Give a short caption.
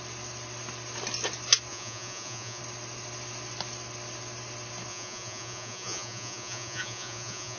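A few small metal clicks and taps as a small screw is driven into a little cover on a Holley 4000 carburetor.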